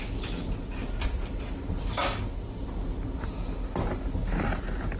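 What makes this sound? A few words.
kitchen knife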